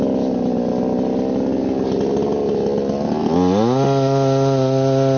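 HP 60cc two-stroke gasoline chainsaw running at a rough, uneven idle. About three and a half seconds in it is revved sharply to full throttle and held at a steady high pitch as the chain goes into a tree branch.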